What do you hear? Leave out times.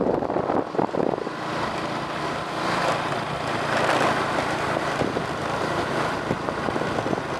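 A bike riding along a concrete lane: wind buffets the microphone.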